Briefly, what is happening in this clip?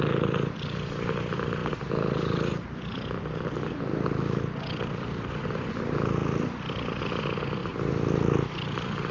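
Stray cat purring steadily while being stroked, close up.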